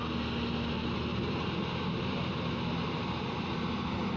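Hyundai excavator's diesel engine running steadily with a low, even hum as the boom and bucket are moved.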